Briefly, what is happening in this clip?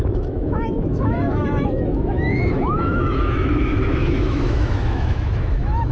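Tigris launched steel roller coaster in motion, heard from the front seat: a continuous rumble of the train on the track and a rush of wind on the microphone.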